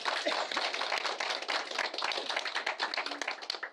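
A group of children clapping in applause for a correctly spelled word, a dense patter of hand claps that stops abruptly near the end.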